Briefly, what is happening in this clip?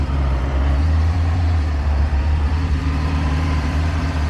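Kobelco SK60-C 6-tonne excavator's diesel engine idling steadily.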